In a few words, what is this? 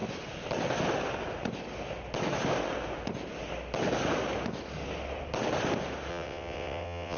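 firework cake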